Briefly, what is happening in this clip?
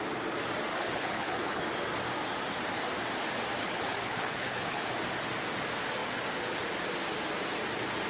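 O-gauge model freight cars rolling past on three-rail track: a steady, even rushing noise of metal wheels on the rails.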